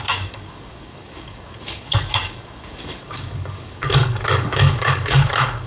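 Sharp clicks: a pair at the start, a pair about two seconds in, one more a second later, then a quick run of about six in the last two seconds, over a low hum.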